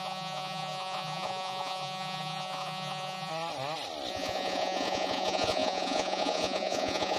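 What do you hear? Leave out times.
Stihl MS381 two-stroke chainsaw cutting into a hard tree trunk. Its engine pitch repeatedly rises and dips in two long spells.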